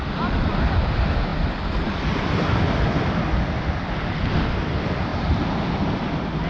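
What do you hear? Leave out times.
Waves breaking on a sandy beach with wind buffeting the microphone: a steady rush of surf and wind noise.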